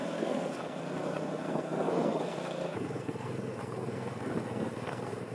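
Motorcycle engine running while riding along a dirt farm track. About halfway through, its note steps down to a lower, steadier pitch.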